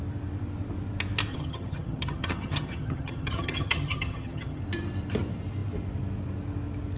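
Scattered light clicks and taps of a plastic blender jug and a utensil against a steel pot as the last of the sauce is emptied out, over a low steady hum.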